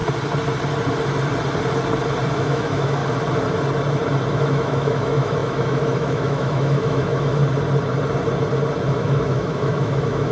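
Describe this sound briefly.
Electric kettle heating freshly added cold water just after being switched on.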